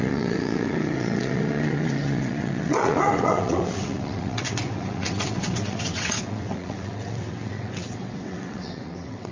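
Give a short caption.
Boxer puppy crying steadily while its tail is being docked.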